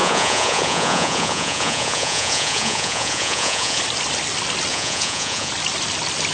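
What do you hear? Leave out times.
Water trickling and washing along an aluminum boat hull as the boat slides off its trailer into the water.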